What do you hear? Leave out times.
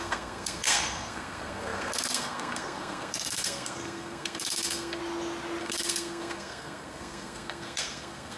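Socket ratchet clicking in short runs as it is swung back and forth, tightening spark plugs into the cylinder head.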